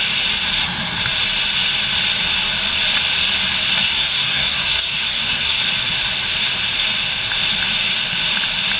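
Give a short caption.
Motorcycle riding at steady speed.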